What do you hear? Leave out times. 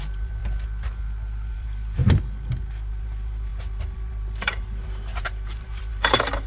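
Scattered knocks and rattles of fishing gear and a landing net against a metal boat.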